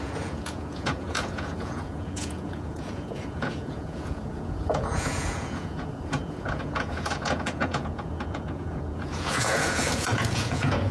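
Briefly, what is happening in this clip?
Metal and plastic parts knocking and clattering as a tool works inside a washing machine cabinet during disassembly.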